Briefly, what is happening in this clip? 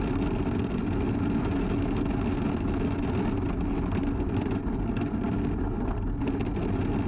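Tamiya Aeromax RC semi and its lowboy trailer rolling over rough pavement, heard from a camera on the trailer: a loud, steady rumble and rattle with a constant low hum.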